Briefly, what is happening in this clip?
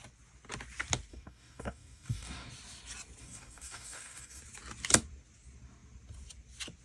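Tarot and oracle cards being slid, turned over and set down on a cloth-covered table: faint, scattered rustles and soft taps.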